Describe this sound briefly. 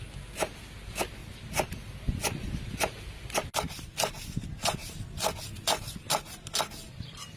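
Crabs and metal cookware.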